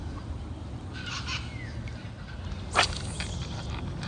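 A bird calls briefly about a second in, faint over a low steady outdoor background rumble.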